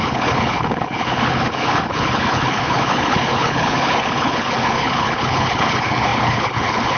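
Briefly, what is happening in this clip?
Yamaha R15's single-cylinder engine running steadily under way, with road and wind noise on the phone microphone.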